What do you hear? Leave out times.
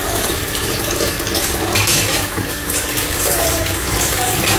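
Kitchen tap running steadily into a steel sink while yam pieces are rinsed by hand, with a few sharp clattering knocks of yam, bowl and pot.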